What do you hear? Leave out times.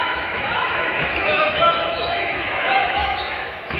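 A basketball thuds a few times on a hardwood gym floor amid the chatter and shouts of players and spectators, all echoing in a large gym.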